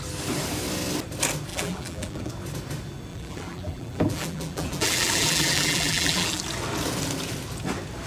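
Liquid cleaner is poured from a plastic jerry can into a plastic bucket, followed by a few knocks of handling. About five seconds in, a hose nozzle sprays water hard into the bucket for a second or two, then runs more softly, diluting the teak cleaner three parts water to one.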